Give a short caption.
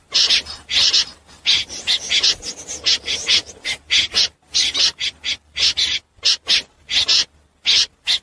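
Common snipe calling.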